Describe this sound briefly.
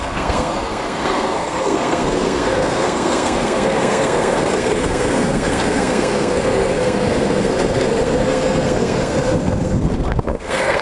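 Longboard wheels rolling over coarse asphalt in a steady rumbling rush, mixed with wind buffeting the microphone at riding speed.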